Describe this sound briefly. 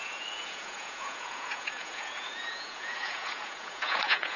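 Steady high-pitched insect drone of tropical forest.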